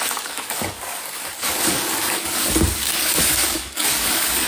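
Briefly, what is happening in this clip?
Plastic wrapping rustling and crinkling as a plastic water jug is pulled up out of its cardboard box.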